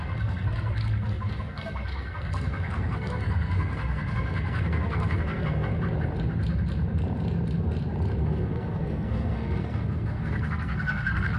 At the street during the Cluj City Festival Cilele 2014. A second recording of sound of the french performance group - scena urbana - point of view.
/276204512560657/?ref=22
international city scapes - field recordings and social ambiences